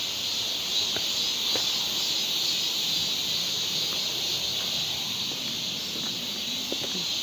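Steady, high-pitched chorus of insects, with a few faint clicks over it.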